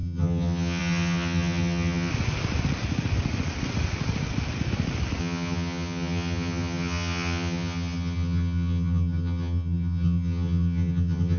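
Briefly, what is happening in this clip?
A fireworks barrage of rapid-fire bangs and dense crackling from multi-shot ground batteries and aerial bursts.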